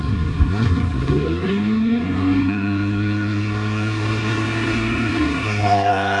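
Tow boat's engine pulling a water-skier up out of the water: it runs up in pitch over about a second, then holds a steady pitch at speed. Near the end a loud high held tone sounds for about a second.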